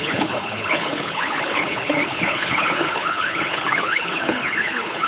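Shallow rocky stream babbling and gurgling, with an RC crawler's tyres splashing through the water.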